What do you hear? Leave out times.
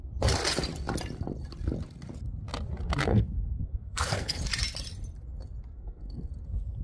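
Glass bottles smashing one after another in a series of a dozen or so crashes.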